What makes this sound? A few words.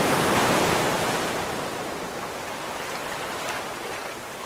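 waves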